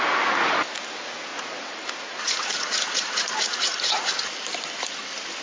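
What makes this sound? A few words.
water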